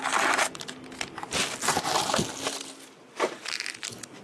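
Hands pulling foil trading-card packs out of a cardboard hobby box and setting them down on a table: irregular rustling, scraping and light knocks.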